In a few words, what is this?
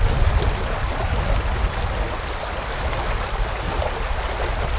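river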